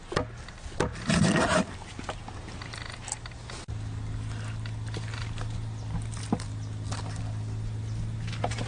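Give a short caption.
A cleaver working through a large raw fish.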